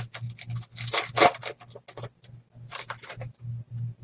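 Foil trading-card pack wrapper crinkling and tearing as it is opened and the cards are slid out, in three bursts of rustling, the loudest about one and a half seconds in.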